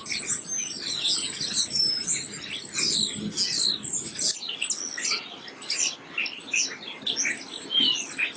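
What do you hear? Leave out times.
A flock of house sparrows chirping, many short overlapping chirps with no break.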